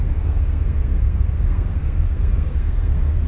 Taipei Botanical Garden - Hot and humid afternoon
Hot and humid afternoon, in the Botanical Garden, Sony PCM D50 + Soundman OKM II
Taipei City, Taiwan